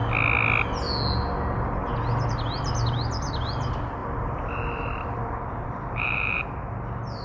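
Frogs calling at a pond, with short repeated calls and birds chirping over them, including a quick run of chirps about two and a half seconds in. The sound slowly fades toward the end.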